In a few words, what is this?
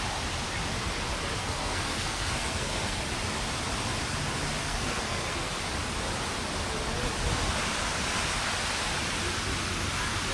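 fountain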